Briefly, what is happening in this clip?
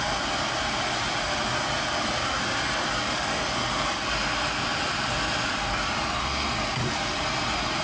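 Small butane hand torch burning with a steady hiss of the flame, heating a T-nut for oil bluing.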